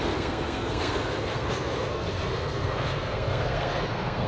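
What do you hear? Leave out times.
Jet noise of a Boeing 737-800 BBJ2 passing low on landing approach. Its two CFM56-7 turbofans give a steady rushing noise.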